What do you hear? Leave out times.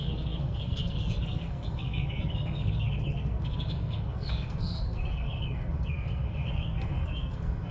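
Several small birds chirping and calling continuously in quick, overlapping chirps, over a steady low rumble.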